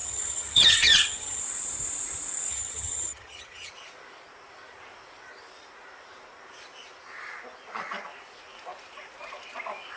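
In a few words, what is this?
parrot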